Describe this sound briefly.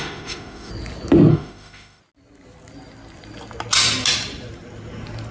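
Sharp plastic clicks and knocks of a scale model car's body parts being handled and pried apart, five or six separate snaps with quiet between them.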